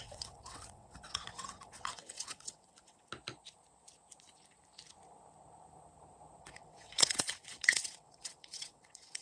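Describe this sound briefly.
Slime being handled by hand: scattered bursts of sticky crackling and popping.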